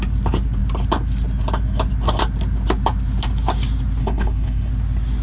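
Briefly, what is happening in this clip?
Irregular sharp clicks and knocks of a hand working plastic connectors and fittings at a diesel pickup's fuel filters and lift pump.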